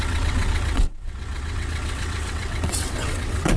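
Car engine idling steadily, heard from inside the cabin as a low hum. Two short sharp knocks stand out, one about half a second in and one near the end.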